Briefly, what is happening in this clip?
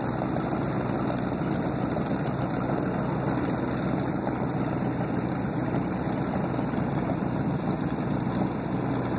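North American T-6 Texan's nine-cylinder Pratt & Whitney R-1340 radial engine running at taxi power, a steady propeller-driven drone.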